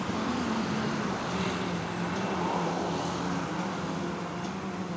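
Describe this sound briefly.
Steady road traffic noise, with the low hum of vehicle engines running.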